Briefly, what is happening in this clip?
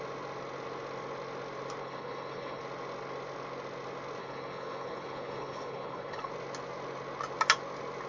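Steady mechanical hum of background room noise, even throughout.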